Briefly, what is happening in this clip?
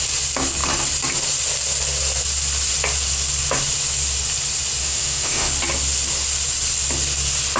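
Chopped onions and garlic sizzling in oil in a nonstick frying pan, with a steady hiss, while a wooden spatula stirs them, scraping and tapping the pan in many short irregular clicks.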